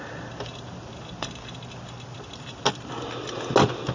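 Hard plastic parts of a Transformers War for Cybertron Springer action figure clicking as they are folded and pegged together by hand: a few separate sharp clicks, the loudest near the end.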